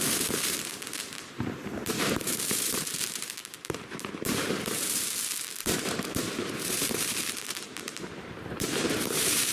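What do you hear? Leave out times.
Vuurwerkmania Double Demolition firework battery firing shot after shot.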